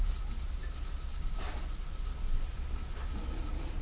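A cotton ball wetted with acetone rubbing the printing off a plastic Super X slug shotgun hull: soft rubbing strokes over low hand-handling rumble.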